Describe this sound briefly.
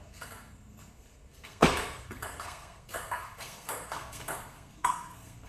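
Table tennis rally: the plastic ball clicking off the paddles and the table in a quick, even back-and-forth rhythm, each click with a short ring.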